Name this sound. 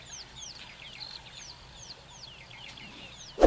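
birds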